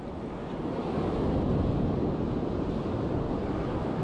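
Surf breaking and washing up the beach, growing louder over the first second or so, with wind rumbling on the microphone.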